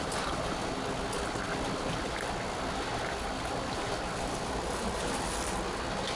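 UCC drink dispenser pouring a drink into a paper cup: a steady stream of liquid over a low steady hum.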